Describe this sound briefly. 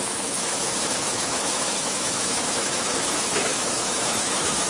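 Automatic glass bottle washing machine running: rotating brushes scrub the bottles inside and out under water spray, a steady, even wash noise with a faint hum of the drive under it.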